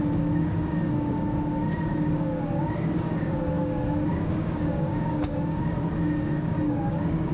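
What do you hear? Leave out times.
Weiler S340 grapple skidder running under load as it drags a bundle of logs: a steady, loud machine drone with a whine above it that wavers slightly in pitch.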